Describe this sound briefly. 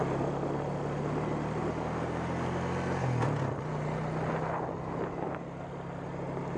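ATV engine running steadily while the four-wheeler is ridden, a low drone under rushing noise.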